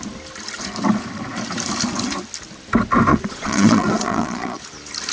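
Canoe paddle strokes splashing in the water, with a few sharp knocks about halfway through.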